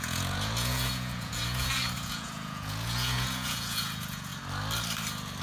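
A small gasoline engine revving up and down in repeated surges, about once a second, with scattered sharp crackles over it.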